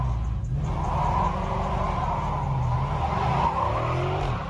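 Dodge Charger SRT8 Super Bee's 392 Hemi V8 revving up and down several times during a burnout, its spinning rear tyres screeching. The noise falls off near the end.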